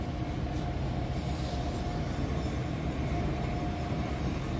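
Steady low rumble of a ship's machinery with a faint constant hum over it.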